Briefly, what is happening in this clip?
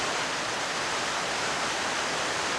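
Steady rushing of whitewater pouring over a rocky waterfall and rapids, with no breaks.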